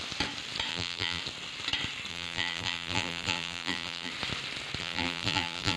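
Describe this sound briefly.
Sliced onions and garlic frying in hot oil in a stainless steel pan, with a metal spatula clicking and scraping against the pan as they are stirred.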